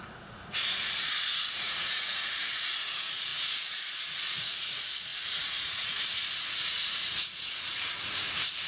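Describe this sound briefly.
Steam locomotive blowing steam from its open cylinder drain cocks.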